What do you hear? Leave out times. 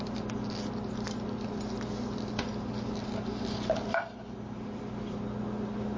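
Leather belt being handled with faint rustling and scraping.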